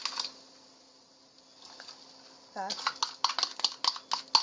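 Metal spoon scraping and clinking inside a plastic tub of sugar as spoonfuls are scooped out, in two runs of quick scrapes with a pause between. A faint steady hum runs underneath.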